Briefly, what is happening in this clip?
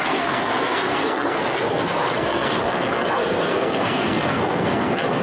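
KAI T-50B jet trainers, each powered by a single General Electric F404 turbofan, flying past in close formation. Their jet engines make a loud, steady roar.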